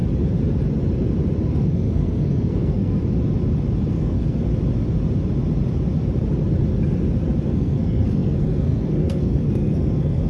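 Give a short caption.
Steady jet engine and airflow noise heard from inside an airliner cabin in flight: an even, constant low rumble with a faint steady hum above it.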